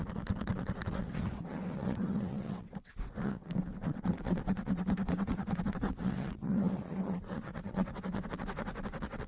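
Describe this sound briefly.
Long fingernails scratching fast and hard on a foam sponge cover over a condenser microphone, a dense, continuous rasping with a heavy low rumble from the handling.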